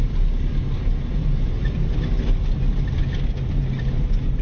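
Chevrolet S10 4x4 pickup driving, heard from inside the cab: a steady low engine and road rumble, with faint rattles from the front end. The owner takes the drone for a worn front wheel bearing and suspects something loose in the front end, such as a sway bar.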